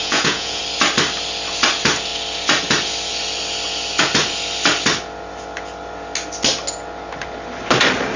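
Pneumatic upholstery staple gun firing staples through fabric into a chair frame: a dozen or so sharp shots, often in quick pairs. A steady hiss runs behind them and drops away about five seconds in.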